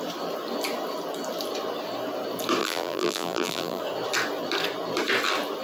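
Close-up eating sounds of a person chewing spaghetti: a run of short, wet smacks and clicks starting about two and a half seconds in, after a quiet start.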